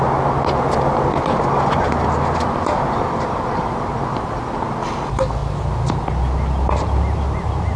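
Tennis balls struck by rackets and bouncing on a hard court during a rally: sharp pops about every one to two seconds, a few with a short ringing ping from the strings.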